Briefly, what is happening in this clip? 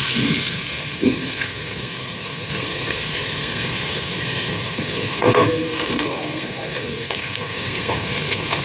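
Diced ingredients sizzling in oil in a nonstick wok, stirred with a wooden spoon whose strokes scrape and tap against the pan.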